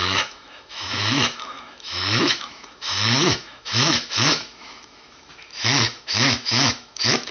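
Beatbox helium tongue-and-lip zipper, an inward sound made by curling the top lip over the teeth on one side, sealing it with the tongue and breathing in. About a dozen short buzzing zips, each sliding up and back down in pitch over a hiss. They come about one a second at first, then in quicker runs near the end.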